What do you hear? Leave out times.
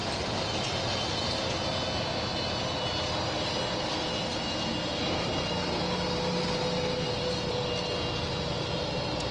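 Volvo 7700 city bus heard from inside the passenger cabin while driving: a steady low engine drone that swells and eases off several times.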